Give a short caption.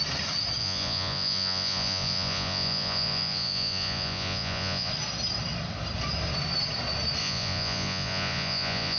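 Crawler bulldozer at work: its diesel engine runs steadily under a continuous high-pitched squeal from the steel tracks.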